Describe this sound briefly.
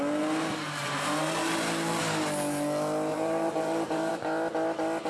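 Race car engines held at high revs through a hairpin.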